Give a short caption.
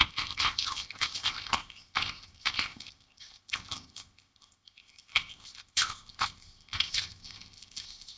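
Close-miked eating of a sauce-glazed roast chicken leg: biting meat off the bone and chewing, with wet, sticky mouth sounds and sharp clicks.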